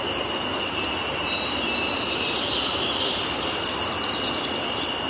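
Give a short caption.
Insects droning steadily at a high pitch.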